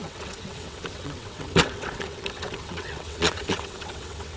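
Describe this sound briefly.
Water boiling hard in a wide metal wok: a steady bubbling hiss with a few sharp pops.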